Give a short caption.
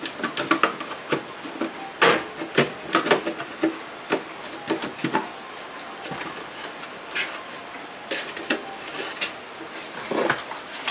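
Light clicks and taps of hands handling a laptop's plastic base and motherboard.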